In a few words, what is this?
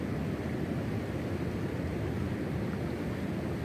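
floodwater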